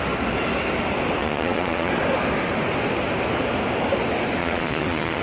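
Steady rush of water pouring and splashing from a splash-pad fountain onto the wet floor and over a small plastic doll held under the stream.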